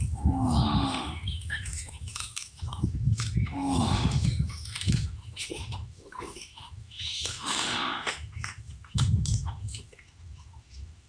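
Water buffalo calling with three short moos, a few seconds apart, the last one higher-pitched, over the crunch and tearing of dry grass as they graze.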